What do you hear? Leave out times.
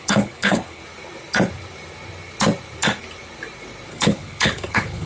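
Mallet striking a steel carving chisel as it cuts into a block of hardwood.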